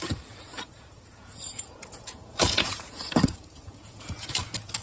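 Splitting axe and freshly cut American persimmon wood knocking: a sharp hit about two and a half seconds in, a second knock just under a second later, and a light click near the end.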